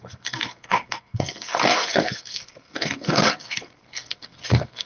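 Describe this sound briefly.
Plastic shrink wrap being torn off a trading-card box and crumpled by hand: irregular crackling and rustling.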